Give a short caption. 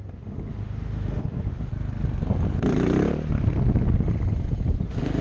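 Motorcycle engine revving during a wheelie, with loud bursts of clatter as the bike comes down and crashes.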